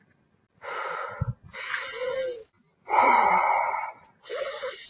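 A person imitating Darth Vader's respirator breathing: four raspy, wheezing breaths in and out, the third the loudest, with a brief low bump about one and a half seconds in.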